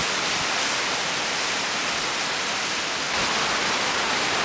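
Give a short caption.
Steady outdoor background hiss with no distinct source.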